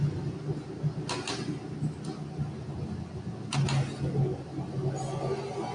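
Computer mouse clicks: two quick pairs of sharp clicks, one about one and a half seconds in and one near four seconds, over a faint steady hum.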